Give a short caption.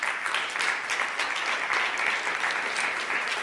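Audience applauding.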